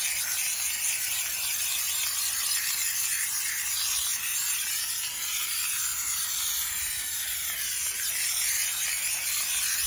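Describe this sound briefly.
Steam cleaner wand jetting steam onto a car's interior door panel.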